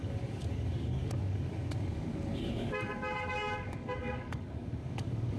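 Steady low road-traffic rumble with a vehicle horn honking for about a second and a half around the middle. A handful of short sharp cuts sound as a large curved knife slices the skin off a toddy palm fruit.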